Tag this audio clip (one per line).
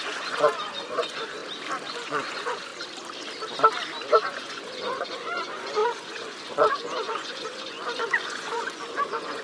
ambient
birds
field-recording
geese
goose
nature
reservoir
water